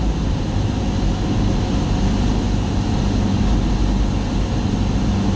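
Cessna 172SP's four-cylinder Lycoming IO-360 engine and propeller droning steadily in flight, heard inside the cabin.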